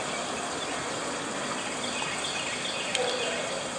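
Steady, faint outdoor background hiss with a small click about three seconds in.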